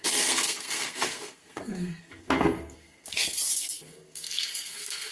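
A steel pan of cauliflower florets being handled and moved on the counter: irregular clanks and scrapes of metal, with bursts of rattling.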